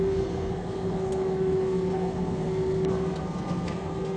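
Cabin noise of an Airbus A320 rolling out along the runway after touchdown: a steady engine drone with a strong steady hum, easing a little in level as the jet slows.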